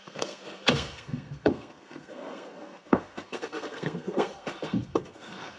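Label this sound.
power tool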